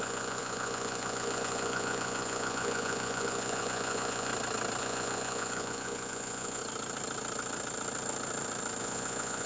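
Detroit Diesel engine idling steadily with an even, rapid diesel clatter, heard close up at the belt and pulleys, with a steady high hiss over it.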